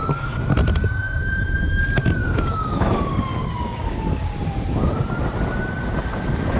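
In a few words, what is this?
siren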